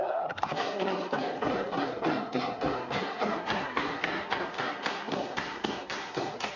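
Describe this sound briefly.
A group of men's voices chanting and calling out together.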